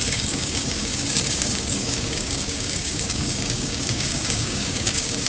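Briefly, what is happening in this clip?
Wood fire burning in a brick fireplace.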